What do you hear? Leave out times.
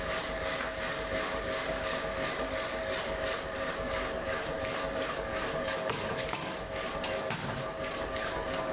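Glowing hot steel block being forged round under a rapid, even run of hammer blows.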